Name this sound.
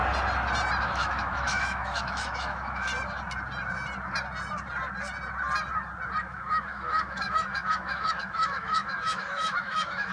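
goose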